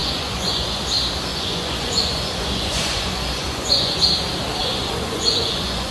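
Birds chirping: short high chirps repeated at uneven intervals, several a second at times, over a steady background din.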